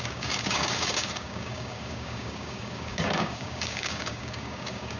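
A hot microwaved plastic bag of riced cauliflower being snipped open with scissors and handled, crinkling, with one sharp clack about three seconds in.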